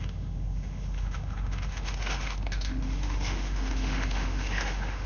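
Coconut cream splashing and dripping into a ceramic bowl as it is squeezed out of a cloth bag, with light clinks against the bowl. It gets louder from about one and a half seconds in.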